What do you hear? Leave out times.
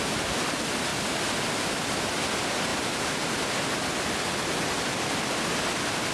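Waterfall pouring down a rock face into its pool: a loud, steady rush of falling water.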